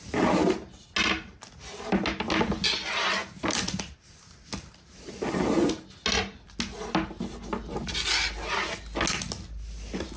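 A long, thin wooden rolling pin (oklava) rolling and knocking on a floured wooden board in repeated irregular strokes, with thin baklava dough rustling as it is wrapped around the pin and stretched out.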